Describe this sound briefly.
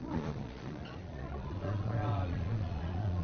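Background chatter of an airport terminal crowd.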